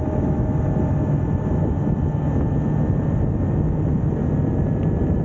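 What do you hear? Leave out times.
Motorbike engine running steadily at cruising speed, a constant hum with wind noise on the microphone.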